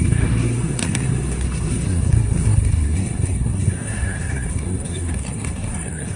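Low wind rumble on the microphone, with a few faint small clicks from the metal snap and hook as a soft frog lure is refastened to the fishing line. A brief high chirp sounds about four seconds in.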